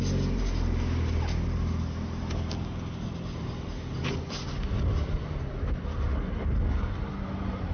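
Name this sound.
car traffic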